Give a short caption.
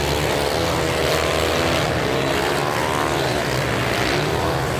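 A pack of motocross dirt bikes racing on sand, many engines revving at once and overlapping, their pitches rising and falling as riders accelerate and shift.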